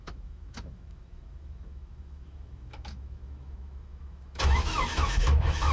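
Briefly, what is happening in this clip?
A 1993 Jeep Wrangler YJ's ignition switched on for a first start after restoration: a few sharp clicks of the key over a low steady hum.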